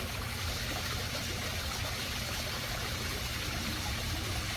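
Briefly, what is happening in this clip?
A koi pond's waterfall splashing and trickling steadily into the pond.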